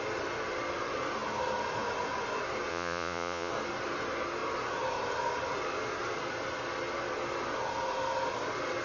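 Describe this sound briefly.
Electric hair clippers running with a steady buzz as they shave the sides of a head down to the skin.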